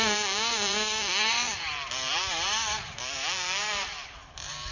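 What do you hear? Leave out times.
27cc two-stroke gas engine of a large-scale radio-controlled truck revving up and down over and over, its pitch rising and falling with the throttle and dropping back briefly a couple of times.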